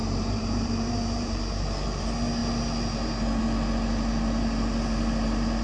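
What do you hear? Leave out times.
Hyundai 215L crawler excavator's diesel engine running steadily as the machine digs and lifts soil, a continuous drone that swells and eases a little now and then.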